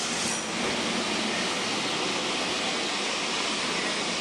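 Lisbon Remodelado tramcar rolling along street rails, a steady, even noise of wheels on track.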